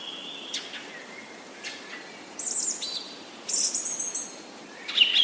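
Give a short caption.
Birds chirping: a string of short calls and quick whistled sweeps.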